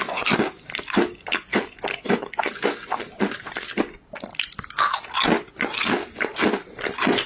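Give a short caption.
Crisp ridged potato chips being bitten and chewed close to the microphone: rapid, sharp crunching, broken by a few brief pauses.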